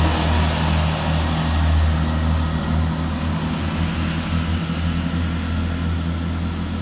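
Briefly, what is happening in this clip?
GWR Hitachi Class 800 IET train running past along the platform track with steady engine and wheel noise.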